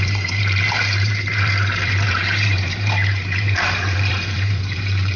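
Melted butter sizzling and bubbling gently in a saucepan over the heat, a faint steady hiss over a low hum. A single sharp click about three and a half seconds in.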